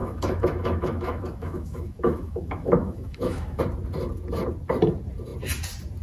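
Wrench working the nut on a Corvette's rear sway bar end link: a run of light, irregular metal clicks and scrapes, with a brief rustle near the end.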